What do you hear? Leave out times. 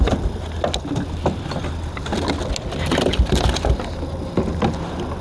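Water sloshing against a fishing kayak's hull under a steady low rumble.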